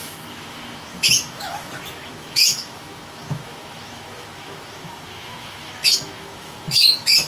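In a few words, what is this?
chair cover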